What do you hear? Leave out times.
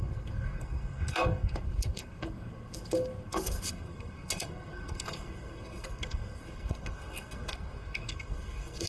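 Irregular clicks, taps and knocks of a small Allen key and the plastic hood and body of a twin-lens reversing camera being handled and taken apart.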